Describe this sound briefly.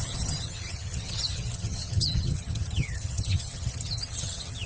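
A mixed flock of small seed-eating birds, red-cowled cardinals among them, calling while they feed on the ground.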